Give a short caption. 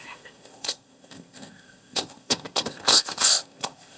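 Power drill driving a screw through a wooden plank into an iron bench frame, run in several short bursts.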